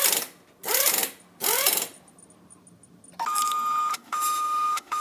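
Small label printer feeding out labels: three short whirring feeds about a second apart, then three longer feeds, each with a steady high motor whine.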